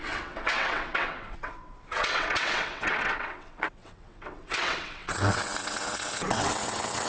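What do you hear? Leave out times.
Knocks and scrapes of aluminium angle being handled and laid out for a frame.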